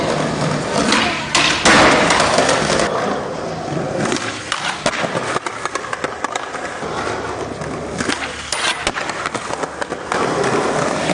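Skateboard wheels rolling over asphalt and concrete, with sharp clacks of the board slapping the ground. The loudest hits come about one and a half seconds in, and a run of lighter clicks and knocks follows in the second half.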